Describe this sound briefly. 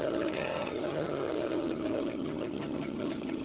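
Two-stroke brush-cutter engine of a homemade go-kart running through a welded straight-through exhaust.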